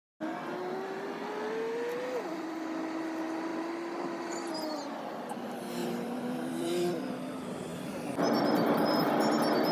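Car engine and road noise heard from inside the cabin: the engine tone climbs as the car accelerates, then drops back as it shifts gear, twice. About eight and a half seconds in, the sound steps up, louder and rougher.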